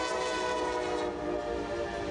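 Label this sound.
train horn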